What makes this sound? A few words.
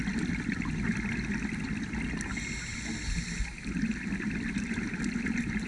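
scuba bubbles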